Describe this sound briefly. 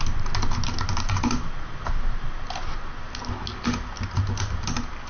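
Typing on a computer keyboard.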